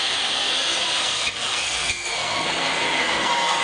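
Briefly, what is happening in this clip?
Metal-cutting circular saw cutting through a steel truck frame rail.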